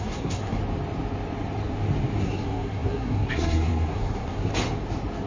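A steady low rumble with a few short, sharp clicks scattered through it.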